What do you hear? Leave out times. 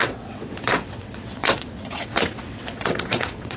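Clear rigid plastic card holders (toploaders) clicking against each other as trading cards are flipped through one at a time.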